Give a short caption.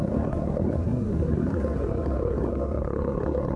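Yamaha R15 V3's single-cylinder engine running steadily at a low cruising speed, heard from the rider's seat, with other motorcycles of a group ride around it and wind and road noise beneath.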